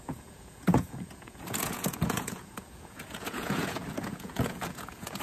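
Things being packed into a plastic storage tote: a sharp knock about a second in, then rustling and rummaging with a few lighter knocks.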